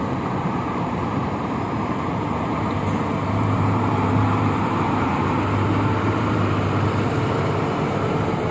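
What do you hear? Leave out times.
Diesel coach engine running as the bus pulls away and passes close by.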